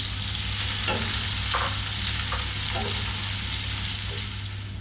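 Sliced onions sizzling in hot desi ghee in a granite-coated pot, stirred with a wooden spatula that scrapes the pan a few times about a second apart. The sizzle eases slightly near the end.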